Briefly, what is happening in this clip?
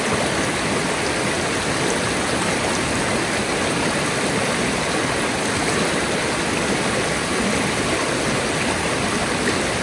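River water flowing steadily: a continuous, even rush of a stream running over its stony bed.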